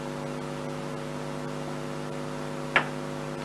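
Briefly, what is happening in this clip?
Steady electrical mains hum from the recording.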